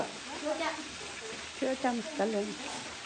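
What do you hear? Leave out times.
Food sizzling and steaming in a foil pan over a propane camp-stove burner, with metal tongs stirring through it, under voices talking.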